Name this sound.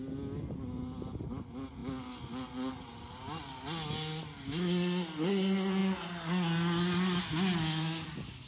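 dirt bike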